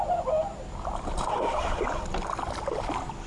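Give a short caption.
A hooked snook being fought to the boat on a spinning rod.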